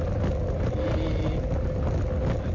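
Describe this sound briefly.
Steady loud road and wind noise of riding a bicycle, the wind buffeting the microphone, with a steady hum underneath.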